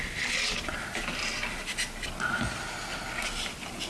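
Close, irregular scratching and rubbing as fingers twist a thin stranded wire onto another wire and brush the cardboard work surface, with a few small sharp clicks.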